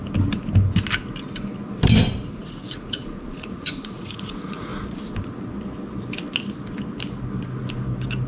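Small metal clicks and taps of pliers and a roll pin on a Penn 430ss spinning reel's bail assembly as the pin is worked loose, with one much louder knock about two seconds in and a sharp click near three and a half seconds in.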